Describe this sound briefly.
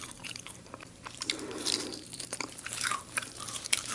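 Crispy garlic fried chicken being bitten and chewed: the crisp fried coating crackles and crunches again and again, with softer chewing sounds in between.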